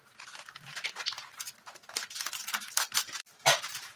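Gold and pink wrapping paper rustling and crinkling as it is folded and handled, in quick irregular crackles, the loudest one near the end.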